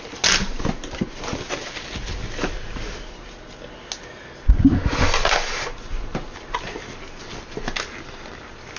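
Trading-card packaging handled, torn and crinkled by hand. There is a sharp snap about half a second in, then a thump about four and a half seconds in followed by a second of crinkling.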